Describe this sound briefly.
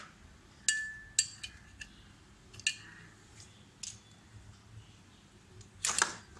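Scattered sharp clicks and light clinks of a refrigerator compressor's plastic starting relay and overload protector being pulled off the terminal pins and handled, with wires shifted about. The clicks are spaced out.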